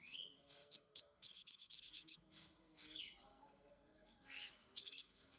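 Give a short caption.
Sogon sunbird calling.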